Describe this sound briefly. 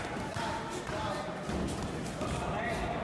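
Kickboxing blows (punches and kicks) landing on gloves, headgear and shin guards.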